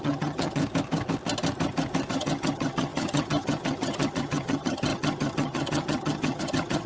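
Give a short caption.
Home embroidery machine stitching out a cross-stitch design on felt, its needle running at a fast, even clatter without a break.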